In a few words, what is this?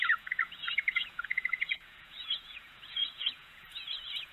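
bird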